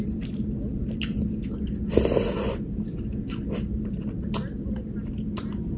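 A person chewing food close to the microphone, with scattered small crunches and clicks and a brief louder noise about one and a half seconds in.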